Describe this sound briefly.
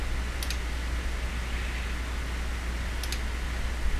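Computer mouse buttons clicking.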